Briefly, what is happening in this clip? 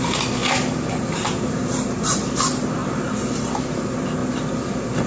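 Bites into a crisp Fuji apple and chewing.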